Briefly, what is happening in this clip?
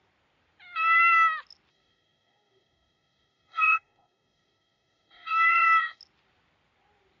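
Domestic cat meowing over and over, about fourteen separate meows with silence between.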